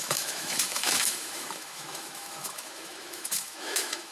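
Dry branches and twigs rustling and snapping as brushwood is handled on a pile, with a cluster of sharp cracks about a second in and a few more near the end.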